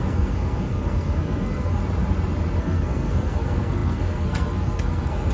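Steady low rumble in a Boeing 747-8 flight simulator cockpit: the simulated engines at idle as the jet taxis onto the runway to line up. A few faint clicks come near the end.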